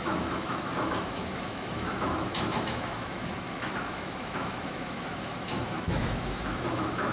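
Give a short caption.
Steady background hum of commercial-kitchen machinery.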